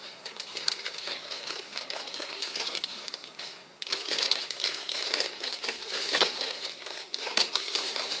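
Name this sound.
plastic bag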